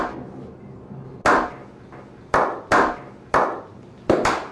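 A slow clap by a small group: single hand claps with a short echo, more than a second apart at first, then coming closer together and speeding up near the end.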